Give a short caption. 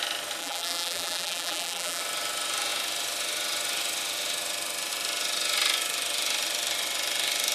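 A turning tool cutting shavings from a spinning Golden Cypress blank on a Record Power Coronet Herald wood lathe.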